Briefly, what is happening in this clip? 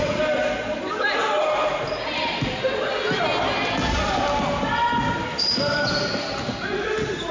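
A basketball being dribbled and bounced on the court during play, giving repeated knocks that echo in a large sports hall, mixed with players' shouted voices.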